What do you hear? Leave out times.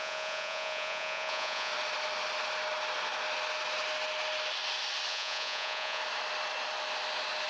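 Jet engines of a twin-engine JAL Boeing 767 airliner on approach, a steady roar with a held whine.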